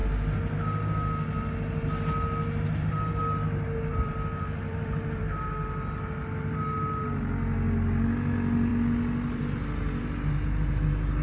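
A loader's engine runs steadily while its reversing alarm beeps about once a second, about seven beeps in all. The beeping then stops and the engine note drops lower.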